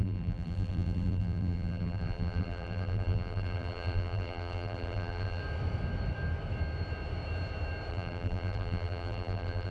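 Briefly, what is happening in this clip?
Two BNSF diesel-electric locomotives idling while standing still: a steady low engine rumble with a steady high whine over it.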